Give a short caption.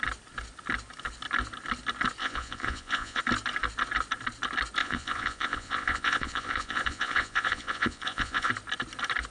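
Airsoft guns firing across the field: a near-continuous patter of rapid clicking shots, in strings and overlapping bursts, with low bumps underneath.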